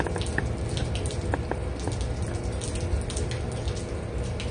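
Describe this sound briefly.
Steady rain falling, with scattered drops tapping and dripping close by.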